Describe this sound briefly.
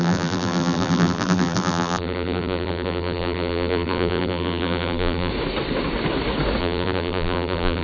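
Miniature 5-inch gauge live-steam locomotive, a replica of the 3801, running with riders aboard: steam hiss and wheels clattering on the rails.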